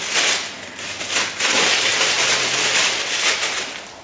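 Thin plastic packaging bag rustling and crinkling as it is handled and an item is pulled out of it. The sound fades out near the end.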